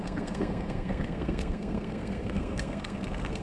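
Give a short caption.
Specialized Turbo Levo electric mountain bike rolling along a dirt trail: tyres running over dirt and small stones with frequent clicks and rattles from the bike, over a steady low rumble.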